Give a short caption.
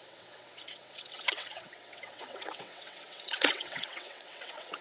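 Canoe paddle strokes in calm water.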